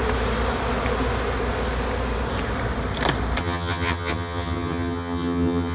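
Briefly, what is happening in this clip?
Honeybees buzzing in a steady hum around an opened hive.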